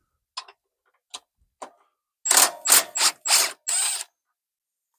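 A socket wrench with a 17 mm socket working on the mounting nuts of an old caravan stabiliser leg. There are a few light clicks, then a quick run of five loud, short bursts.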